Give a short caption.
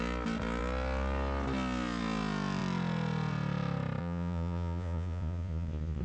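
Kawasaki KRX 1000's 999 cc parallel-twin engine, breathing through a catless RPM SXS stainless slip-on sport muffler, revved from idle.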